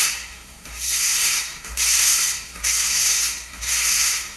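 MIG welder laying a row of short tack or stitch welds on a steel beam: five short bursts of hissing arc noise, about one a second, over a low steady hum.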